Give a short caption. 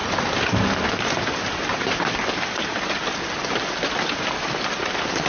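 Steady rain, a close hiss with many separate drops ticking on a hard surface.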